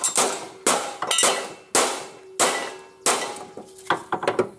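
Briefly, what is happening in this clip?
Hand hammer striking the steel mower deck of a Cub Cadet LTX 1050: about twenty blows at an uneven pace, each with a short metallic ring.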